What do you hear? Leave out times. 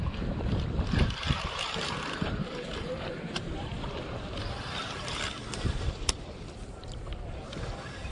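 Wind and handling noise rubbing on a body-worn camera's microphone, a steady low rumble with a few sharp clicks spread through it.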